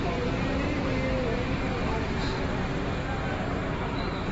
Walking through the old neighborhoods, Traffic Sound, Shopping street sounds, The crowd, Bicycle brake sound, Trumpet, Brakes sound, Footsteps, Bicycle Sound, Motor vehicle sound, Binaural recording, Zoom H6+ Soundman OKM II
Huangpu, Shanghai, China, 25 November 2013